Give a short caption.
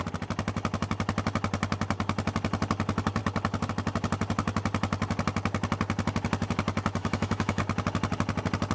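Yamaha XT600's single-cylinder four-stroke engine idling through a Dominator aftermarket exhaust, a steady rapid beat of exhaust pulses.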